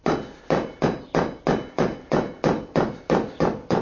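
A hammer tapping the front wheel axle of a BMW K1100LT motorcycle through the wheel hub into the far fork leg. It lands about a dozen even, sharp blows at roughly three a second, each with a short ring.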